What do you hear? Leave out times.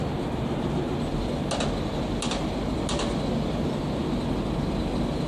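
Steady low rumble of a Boeing 777-300ER's GE90 jet engines on final approach with the gear down.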